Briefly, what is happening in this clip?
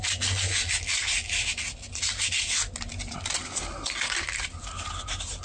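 400-grit sandpaper rubbed back and forth by hand over wooden knife scales in quick strokes, a final smoothing pass.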